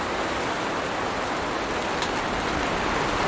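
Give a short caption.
Steady rain falling on the leaves of a tree, with a few sharper single drips.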